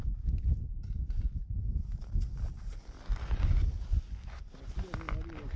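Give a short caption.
Broken river ice crunching and knocking as chunks are moved by hand around a freshly made ice hole, over a constant low rumble.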